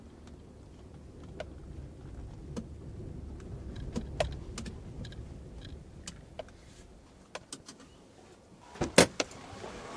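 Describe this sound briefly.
Car interior while driving slowly: a steady low engine and tyre rumble with scattered small clicks and rattles.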